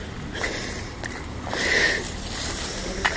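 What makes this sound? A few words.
breathing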